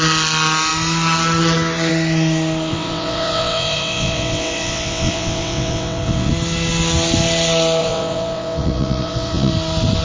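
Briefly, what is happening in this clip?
SAB Goblin Fireball electric RC helicopter in flight, its rotor and motor giving a steady hum of several tones, with whooshes that sweep up and down in pitch as it moves and manoeuvres.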